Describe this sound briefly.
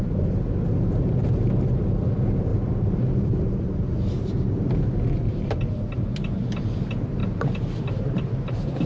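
2023 Jeep Compass 1.5 e-Hybrid driving through snow: a steady low rumble of tyres and drivetrain.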